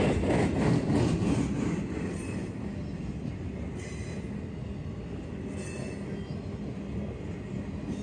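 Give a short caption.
Empty CSX rail train cars rolling past on steel wheels, a steady clattering rumble with intermittent wheel squeal.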